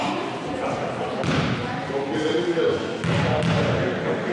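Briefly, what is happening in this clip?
A basketball bouncing a few separate times on a hardwood gym floor as a free-throw shooter dribbles, echoing in the large hall.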